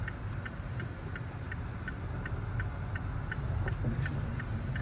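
Car driving slowly, heard from inside the cabin: a steady low engine and road rumble, with a light, regular ticking about three times a second.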